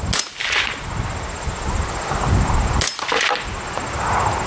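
Two suppressed shots from an AR-15-type rifle with an 18-inch barrel and a Dead Air Sandman-K suppressor, firing 77-grain 5.56 open-tip match rounds. The shots come about two and a half seconds apart, the first shortly after the start, each followed by a brief echo.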